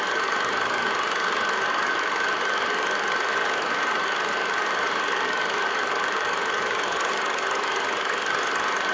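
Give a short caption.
8mm film projector running: a steady mechanical whir with a constant high-pitched hum, unchanging throughout. It is not the passing train; the film itself has no sound.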